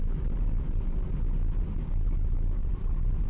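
Loud, steady low rumble of an Airbus A380 heard from inside the passenger cabin: engine and airflow noise with no pauses.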